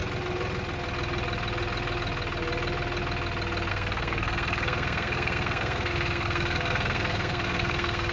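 Small tractor's engine running at a steady speed as the tractor drives along, its pitch holding level.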